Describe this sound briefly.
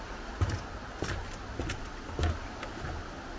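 Footsteps on a wooden boardwalk.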